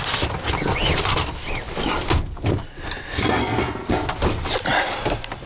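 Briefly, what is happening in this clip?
Rustling, scraping and irregular knocks as someone climbs through a cargo van packed with junk, brushing and bumping the stored tools, cords and bags.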